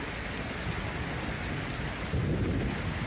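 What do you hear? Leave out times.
Heavy rain pouring steadily, with rolls of thunder rumbling over it.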